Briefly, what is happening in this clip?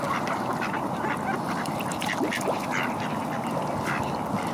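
A flock of mallards quacking, with many overlapping calls.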